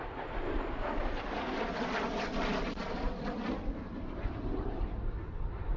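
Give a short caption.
Aero L-39 Albatros turbofan jet aircraft flying past.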